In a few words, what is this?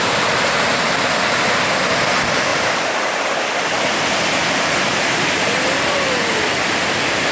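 river rapids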